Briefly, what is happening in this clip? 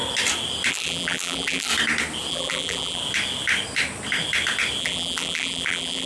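A cricket trilling steadily, pausing briefly now and then.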